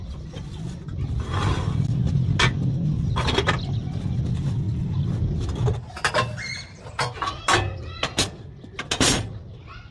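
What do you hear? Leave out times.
Steel bar being handled and bent by hand on a welded steel bending jig: irregular metallic clanks and knocks of bar against jig and steel table.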